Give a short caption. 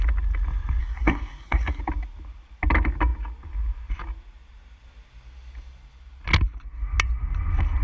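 Wind rumbling on the microphone, with road noise, while a bicycle rides along.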